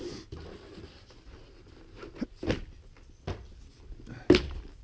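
A few sharp knocks on a snowy wooden deck, the loudest about four and a half seconds in, over faint scuffing.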